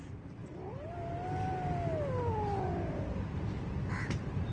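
Young kitten giving one long, drawn-out angry meow aimed at a Labrador, its pitch rising and then slowly falling, starting about a second in.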